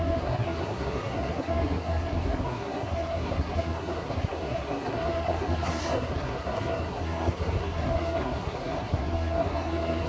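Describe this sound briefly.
Tour boat's engine running steadily under way: a low throbbing drone with a steady whine over it.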